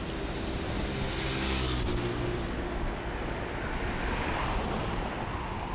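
Steady road and wind noise from a vehicle driving along, heard through a dashcam microphone, with engine sound swelling briefly about one and a half seconds in.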